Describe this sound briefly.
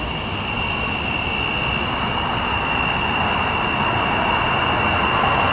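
Outdoor night ambience with a steady high-pitched tone throughout, as a vehicle passes.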